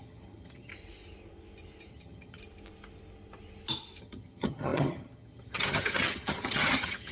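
A flour packet being handled in a kitchen: a knock and then a thump about halfway through, followed by about a second of the packet crinkling. A few light clicks of steel kitchenware are heard at the start and near the end.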